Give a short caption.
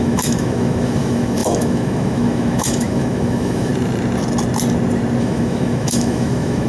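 Steel scissors snipping through Simonis worsted pool-table cloth to trim it around a pocket opening.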